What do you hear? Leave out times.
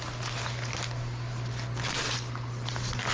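Crinkling and rustling of vacuum-sealed plastic bags of fish fillets being handled and packed.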